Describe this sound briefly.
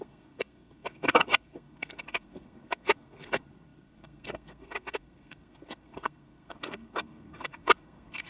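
Scattered, irregular clicks and knocks of hand tools being handled and set into an old metal toolbox.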